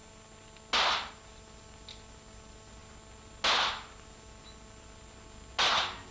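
Three pistol shots on a target range, each a sharp crack with a short tail, a little over two seconds apart.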